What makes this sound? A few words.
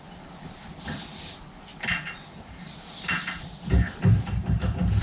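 hand tools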